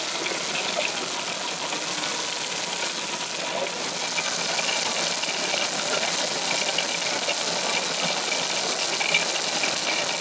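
Crowd hubbub in a busy exhibition hall: many people talking at once under a steady wash of noise. The sound changes abruptly shortly after the start and about a second before the end.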